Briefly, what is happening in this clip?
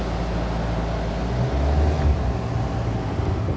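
Maserati Quattroporte's 4.2 V8 idling steadily just after an oil change, with the oil warning light out and the engine sounding good.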